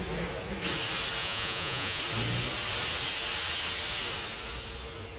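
A loud hissing whir from a tool or motor starts abruptly about half a second in, holds steady for about three and a half seconds, then winds down with falling pitch.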